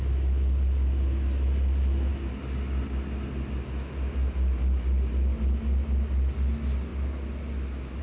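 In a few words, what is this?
engine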